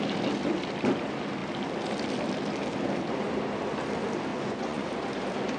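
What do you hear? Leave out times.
Hot oil sizzling steadily as food deep-fries.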